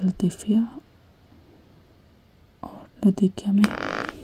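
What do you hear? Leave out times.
A soft voice reading aloud, hesitating over a repeated word.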